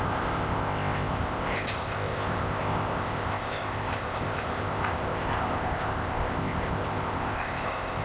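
Steady outdoor background noise with a short high-pitched chirp four times: about two seconds in, twice around four seconds, and near the end.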